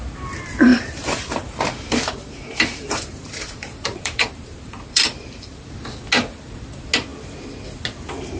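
Irregular metallic clicks and clinks of a ring spanner and pedal knocking against the bicycle's crank arm as a pedal is worked onto it by hand. The louder clinks come about half a second in and again around five and six seconds in.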